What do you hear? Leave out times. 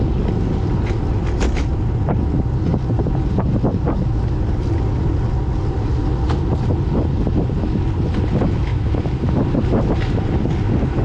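Wind buffeting the microphone of a bike-mounted camera while cycling: a steady, loud rumbling noise.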